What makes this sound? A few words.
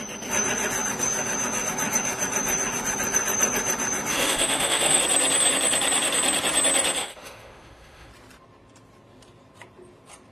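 saw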